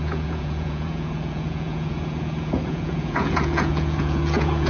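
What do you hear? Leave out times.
Kubota U40-6 mini excavator's diesel engine running at a steady speed while the boom and arm are worked.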